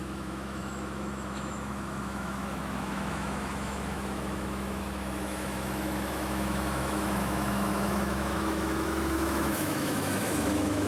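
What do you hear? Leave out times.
Heavy diesel trucks passing one after another.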